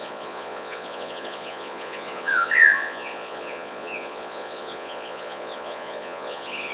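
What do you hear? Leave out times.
Small birds chirping and trilling here and there over a quiet outdoor background.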